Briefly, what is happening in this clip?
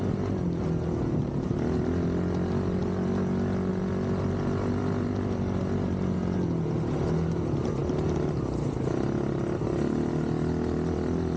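Polaris RZR 170's freshly rebuilt single-cylinder four-stroke engine running under load as the small side-by-side is driven, heard close up from on board, its pitch rising and falling with the throttle.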